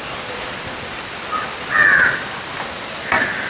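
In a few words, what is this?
crow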